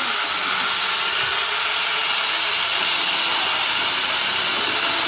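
Electric angle grinder fitted as a mini chainsaw, with a bar and chain, running steadily at full speed as the chain cuts into a wooden tree stump.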